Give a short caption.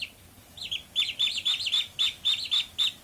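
Domestic ducklings peeping.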